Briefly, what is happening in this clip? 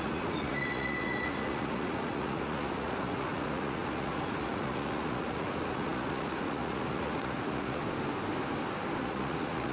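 701-series electric train pulling slowly into the station.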